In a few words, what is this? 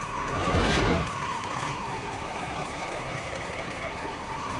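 siren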